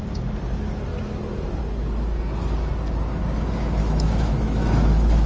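Road traffic: a steady low motor-vehicle engine rumble that swells as a vehicle passes close about four and a half seconds in, then falls back. A few light clicks of utensils on bowls are heard over it.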